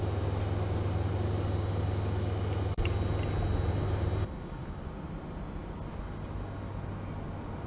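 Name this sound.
hum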